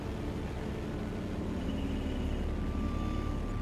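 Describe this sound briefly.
Polaris RZR side-by-side's engine running steadily as it drives, a continuous low drone.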